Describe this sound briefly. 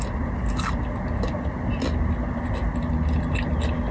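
A person chewing fast food close to the microphone.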